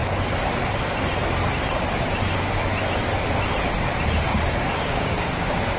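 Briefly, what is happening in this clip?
Steady high-pitched insect buzz from the forest canopy over a faint background hiss.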